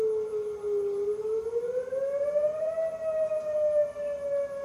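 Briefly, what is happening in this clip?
Whelen outdoor warning siren sounding its wail test tone.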